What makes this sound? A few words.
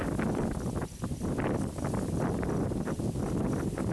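wind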